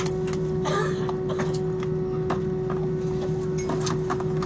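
Jet airliner cabin while taxiing: a steady engine hum with a constant tone, and scattered clicks and knocks as the cabin rattles over the taxiway.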